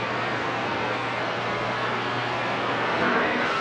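CB radio receiver static: a steady hiss of band noise with a low hum. Faint, distorted voices of distant stations come up through the noise near the end.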